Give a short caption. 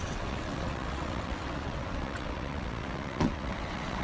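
A car running close by on a street as a police patrol car moves off slowly, with steady road and street noise.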